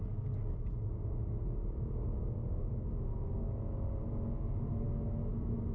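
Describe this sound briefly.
Ford Puma ST-Line's 1.0-litre EcoBoost three-cylinder turbo petrol engine at full throttle from a standstill, heard from inside the cabin.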